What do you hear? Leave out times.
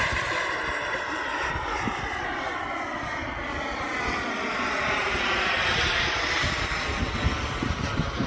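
Radio-controlled BAE Hawk model jet flying past and away overhead, its engine giving a high, steady whine that slowly slides down in pitch.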